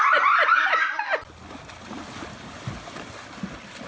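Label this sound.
laughter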